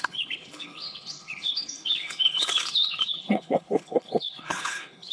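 Woodland birds singing and chirping. Near the middle, a quick run of about seven knocks as the metal billycan lid is handled and set down.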